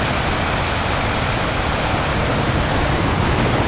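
Steady rush of wind and sea as a ship's bow pitches through rough water and throws spray, with a low rumble underneath, growing a little louder near the end.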